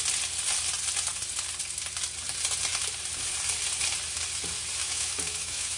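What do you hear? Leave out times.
Freshly added sliced onions sizzling in hot oil in a nonstick frying pan, stirred now and then with a wooden spatula that clicks and scrapes against the pan.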